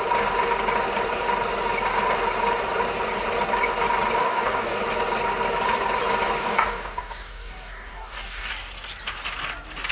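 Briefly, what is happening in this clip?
Motor-driven warp beam winding machine running with a steady hum and whine as it winds thread onto the beam.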